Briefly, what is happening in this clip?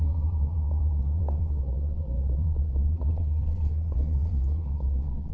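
Steady low rumble of a vehicle's engine and road running, heard from inside the vehicle, with faint higher tones drifting over it.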